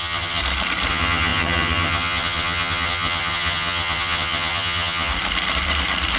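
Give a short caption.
Small electric motor inside a LEGO tractor running steadily, turning the crankshaft of a LEGO model engine.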